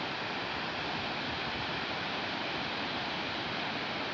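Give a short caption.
River water rushing over rocks in shallow rapids, a steady hiss.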